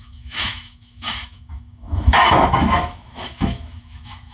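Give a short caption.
Wooden boards being handled and set down, with irregular knocks, clatters and scuffs as they bump against each other and a table saw's top, under a faint steady hum.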